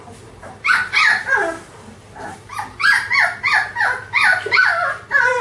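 Three-week-old Bernese Mountain Dog puppy yipping. There are a few short high calls about a second in, then a quick run of about eight more, each falling in pitch.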